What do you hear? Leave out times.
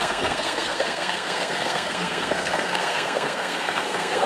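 Steady rushing and splashing of water pouring from an inlet pipe into a pond.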